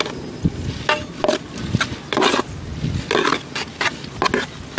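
Perforated metal ladle scraping and knocking against an aluminium pot as half-boiled rice is scooped out and dropped into a large pot of boiling masala: a series of short scrapes and clinks, roughly one a second.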